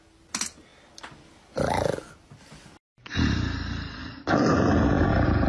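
Big-cat roar from the audio of TikTok's roar trend: a short roar that rises and falls about one and a half seconds in, after a couple of sharp clicks. After a brief dropout, a second, longer roar comes in, growing louder about four and a half seconds in.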